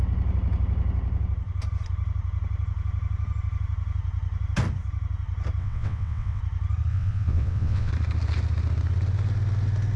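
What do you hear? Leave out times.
Side-by-side utility vehicle's engine running steadily at idle.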